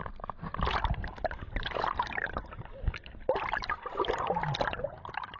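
Water sloshing and gurgling close to the camera, with irregular splashy bubbling; it drops off suddenly near the end.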